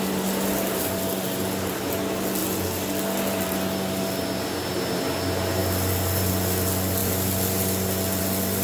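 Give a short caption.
Shark Rotator Powered Lift-Away upright vacuum running on carpet, a steady motor whine with the rush of suction that swells and dips as the head is pushed back and forth.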